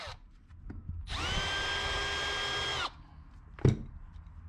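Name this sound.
power drill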